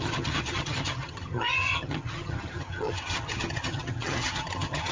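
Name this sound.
cat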